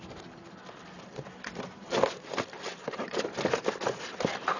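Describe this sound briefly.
A dog scrambling over a pile of plastic pipes, a cardboard box and a plastic tank: irregular knocks, scrapes and rustling from its paws and the objects it shifts.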